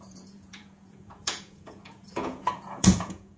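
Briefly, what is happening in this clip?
Steel spoon and small stainless steel pot clinking and knocking as jaggery is stirred into water and the pot is set on a gas burner: scattered metallic taps.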